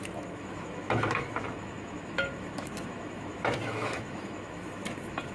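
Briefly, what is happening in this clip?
A wooden spoon knocking and scraping against an aluminium pot and a grill pan as pieces of grilled chicken are scooped into curry sauce and stirred in. Irregular clinks and knocks.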